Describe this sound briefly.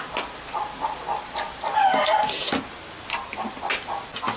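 Close-up eating sounds from a person eating a saucy meal by hand: frequent sharp lip smacks and mouth clicks.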